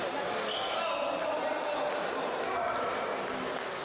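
Table tennis ball clicking off paddles and the table in a rally, ringing in a large hall, over indistinct voices.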